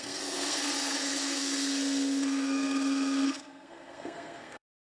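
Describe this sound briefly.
A narrow parting tool cutting into a wood spindle turning on a lathe.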